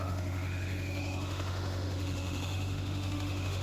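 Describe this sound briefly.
Diesel farm tractor engine running steadily.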